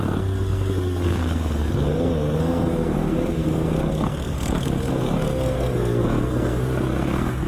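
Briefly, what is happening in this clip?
Dirt bike engine under way, its pitch rising and falling as the rider works the throttle and shifts gears.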